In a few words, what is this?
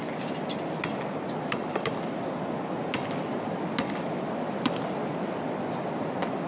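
basketball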